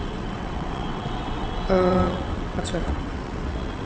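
Steady low rumble and hiss of the recording's background noise, with a short voiced hesitation sound, like 'uhm', about two seconds in and a faint click about a second later.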